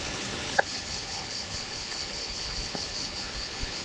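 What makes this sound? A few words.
insects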